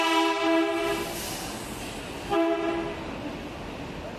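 Train horn sounding two blasts, a long one of about a second and then a short one, over the steady rumble of the train running.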